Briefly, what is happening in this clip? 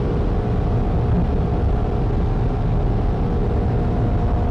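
Maserati cruising at about 300 km/h in sixth gear, heard from inside the cabin: a loud, steady engine drone with a constant whine, under heavy wind and tyre roar.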